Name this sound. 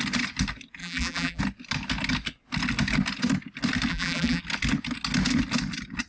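keyboard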